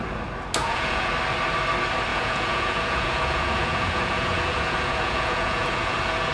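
Bridgeport Model J vertical milling machine's spindle running under power, a steady mechanical hum with a whine. About a second in there is a sharp click, after which it runs louder and steady.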